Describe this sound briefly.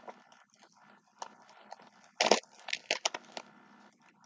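Crunchy food being bitten and chewed, heard as irregular clusters of short crunches with pauses between them. A faint steady hum runs beneath.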